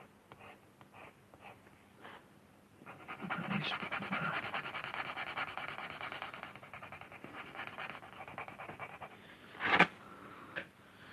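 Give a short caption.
Pen drawing on a lino block: a few light separate strokes.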